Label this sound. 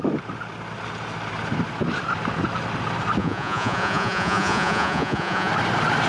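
dump truck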